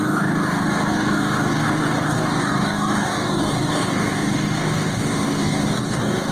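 A John Deere riding garden tractor's small engine runs steadily as it tows a train of barrel cars past, easing off slightly as the tractor moves away.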